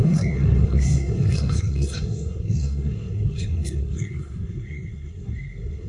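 A macaque eating a mango: a scatter of short sharp clicks from its mouth as it chews and bites the fruit, over a steady low rumble, with a faint high chirp now and then.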